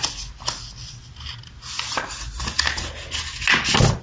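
A sheet of printer paper handled and folded by hand: faint scattered rustles and crinkles of the paper, with a louder burst of paper handling near the end.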